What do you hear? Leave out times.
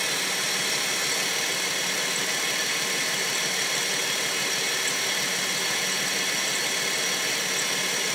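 A 2001 Dodge Intrepid's 2.7-litre V6 idling steadily under the open hood, with a constant high whine over the engine noise.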